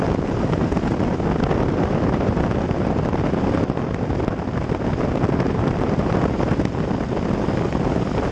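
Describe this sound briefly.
Steady wind buffeting on a camera mounted outside a moving car, mixed with the rush of tyres on a wet road.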